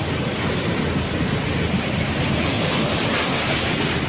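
Surf breaking and washing up the beach, with wind on the microphone. A wave's hiss rushes in about three seconds in.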